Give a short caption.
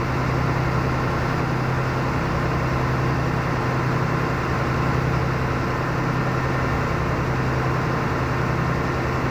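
River boat's engine running steadily, heard on board as a constant, even hum.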